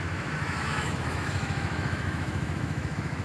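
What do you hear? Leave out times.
Road traffic on a city flyover: a steady rush of cars and auto-rickshaws passing, over a constant low engine hum.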